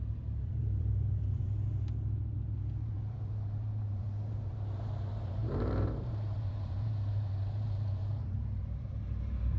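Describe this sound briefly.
Dodge Ram 1500 pickup's engine and exhaust heard from inside the cab with the windows up while driving: a steady low drone.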